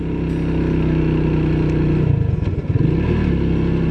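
Cafe racer motorcycle's engine running steadily under way, its note dipping and wavering briefly about halfway through before settling back to a steady pitch.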